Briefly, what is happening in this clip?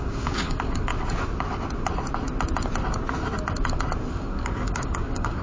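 Stylus pen tapping and scratching on a touchscreen as words are handwritten, giving irregular quick clicks over a low steady room hum.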